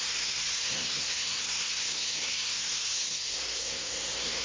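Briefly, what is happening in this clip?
Gravity-feed spray gun hissing steadily as it lays a final coat of automotive clear onto a motorcycle fairing.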